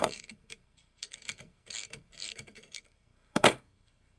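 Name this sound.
ratchet spanner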